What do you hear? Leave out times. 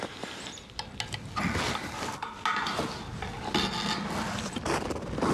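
Horse-drawn sled moving over icy, crusted snow behind a team of draft horses: the runners scrape and grind, and trace chains and harness rattle and knock throughout.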